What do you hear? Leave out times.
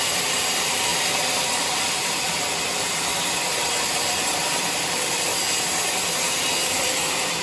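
Band sawmill running steadily, its blade sawing lengthwise through a mahogany log to cut off a slab.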